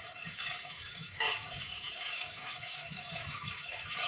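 Chicken pieces sizzling steadily in oil in a wok, with a sharp clink of a metal spoon against the wok about one and a half seconds in and a lighter one near the end.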